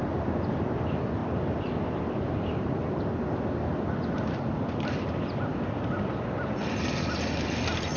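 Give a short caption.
Steady outdoor background noise on an open boat on the water, with faint scattered bird chirps and a few sharp clicks.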